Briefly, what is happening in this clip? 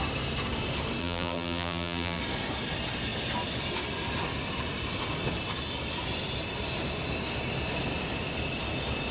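Class 40 diesel locomotive idling close by.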